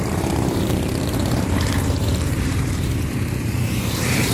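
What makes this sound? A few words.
engine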